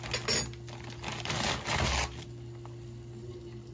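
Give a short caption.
Dishes and cutlery clattering over a steady low hum.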